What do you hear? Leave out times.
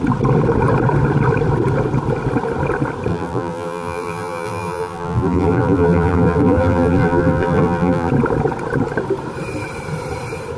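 Scuba diver breathing through a regulator underwater: a short hiss on each inhale.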